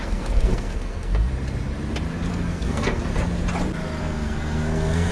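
An off-road 4x4's engine running, heard from inside the cabin while driving on a rough track, with a few short knocks. The engine's steady note comes through more clearly from about one and a half seconds in.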